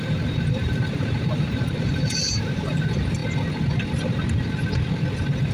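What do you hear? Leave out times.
Steady low rumble of an Airbus A320 cabin on the ground.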